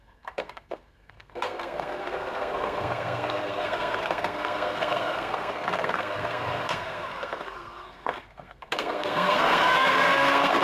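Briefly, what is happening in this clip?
Electric hand mixer beating eggs and sugar in a bowl.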